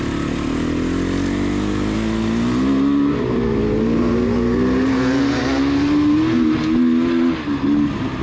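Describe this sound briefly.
Off-road dirt bike engine running under way on a dirt trail, its revs climbing and falling again and again with the throttle.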